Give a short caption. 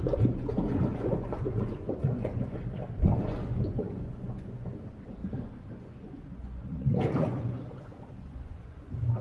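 A scuba diver's exhaled air bubbles breaking the surface of a flooded cave sump.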